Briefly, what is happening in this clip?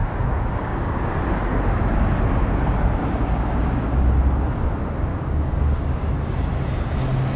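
City road traffic: a steady wash of car engine and tyre noise.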